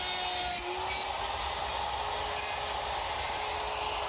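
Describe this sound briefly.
Electric router with a guide collar and dovetail bit running up to speed and cutting the pins of a dovetail joint in half-inch stock on a dovetail jig.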